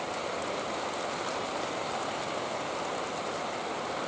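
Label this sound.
rain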